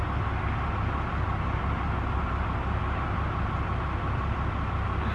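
A vehicle engine idling: a steady low rumble with no changes.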